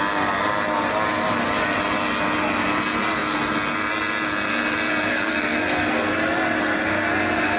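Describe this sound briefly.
Several 50 hp outboard engines, mostly Yamaha, on tunnel-hull race boats running flat out.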